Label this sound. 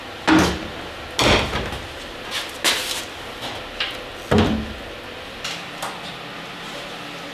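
knocks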